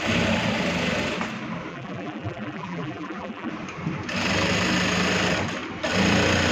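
Industrial single-needle lockstitch sewing machine stitching a kameez neckline in three short runs. The first run lasts about a second and a half, then a pause of nearly three seconds, then two runs in close succession.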